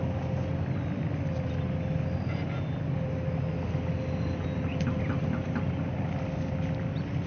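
An engine running steadily, a constant low rumble with a faint steady hum above it.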